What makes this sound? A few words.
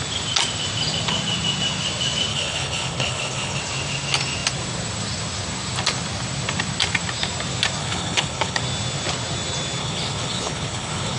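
insects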